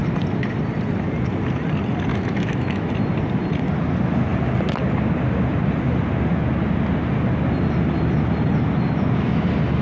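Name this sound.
wind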